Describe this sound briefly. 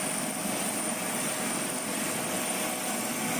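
US Coast Guard MH-65 Dolphin helicopter's twin turboshaft engines and rotors running on the ground while it taxis, a steady loud rotor and engine noise with a steady high whine over it.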